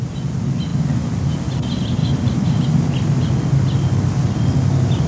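A steady low rumble with faint, short, high bird chirps scattered through it.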